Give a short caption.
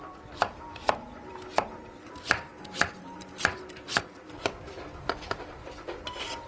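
Chinese cleaver slicing a cucumber on a thick wooden chopping block.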